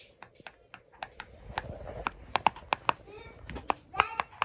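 Silicone pop-it fidget toy's bubbles being pressed in by fingers: a quick, irregular run of small pops, several a second.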